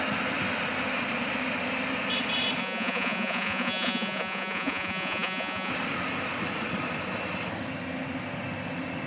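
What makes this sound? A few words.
excavator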